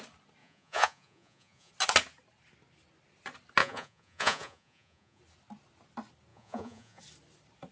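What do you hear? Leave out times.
Bamboo being struck with a hand tool.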